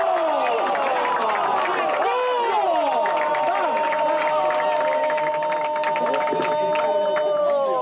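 A football commentator's goal cry: excited shouting, then one long drawn-out call held on a single pitch for about five seconds, over a crowd shouting and cheering.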